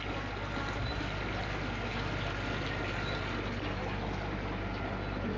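Water running and trickling steadily in a live seafood tank, over a low steady hum.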